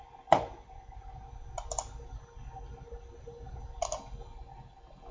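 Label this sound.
clicks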